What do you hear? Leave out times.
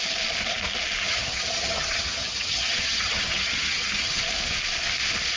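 Mountain bike tyres rolling along a wet, muddy dirt trail: a steady hiss with scattered small clicks and rattles.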